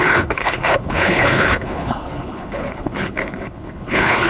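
Stihl 2-in-1 file guide pushed across chainsaw chain cutters: about four rasping forward file strokes, each under a second, with short pauses between them, sharpening a dull chain.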